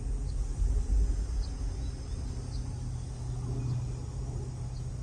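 A low, steady engine hum with a faint high chirp repeating about once a second.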